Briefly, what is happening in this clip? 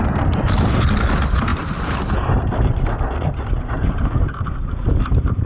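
Wind buffeting the microphone over the rush of water along a sailing boat's hull as it sails.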